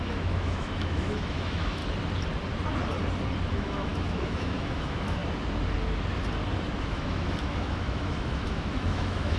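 Street ambience beside a busy avenue: a steady low rumble of road traffic.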